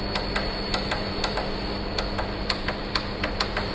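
Rapid light clicking, about four to five clicks a second at uneven spacing, over a steady electrical hum.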